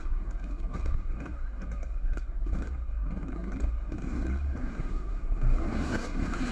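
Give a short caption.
Dirt bike engine running under way, its revs rising and falling several times, heard from a helmet-mounted camera.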